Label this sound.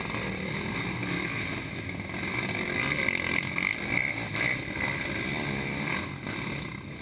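ATV engine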